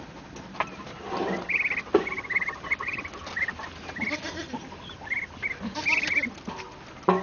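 Muscovy ducklings peeping in clusters of short, high chirps, with a few sharp clicks in between. Two short, lower calls come near the end.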